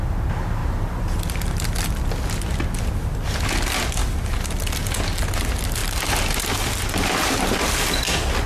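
Packing paper rustling and crinkling as hands rummage through a cardboard moving box, in irregular spells that grow loudest near the end.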